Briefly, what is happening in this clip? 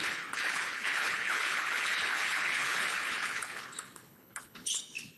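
A few sharp table tennis ball clicks off bats and table in a short rally.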